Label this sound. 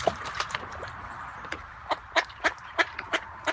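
duck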